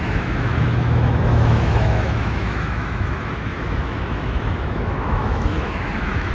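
Road traffic: a passing car's tyre and engine noise swells to a peak about a second in and fades, and a second vehicle swells past around five seconds in.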